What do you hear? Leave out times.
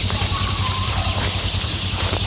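Steady high drone of insects in a summer field, with footsteps swishing and crunching through tall grass and weeds.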